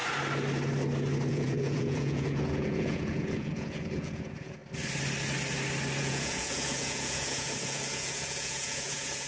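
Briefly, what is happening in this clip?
Machinery in a plastic-bottle recycling line running with a steady hum and hiss under a low steady tone.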